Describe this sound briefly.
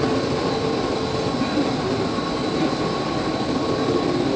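PE stretch film production machine running: a steady mechanical hum with several constant high-pitched whines over it.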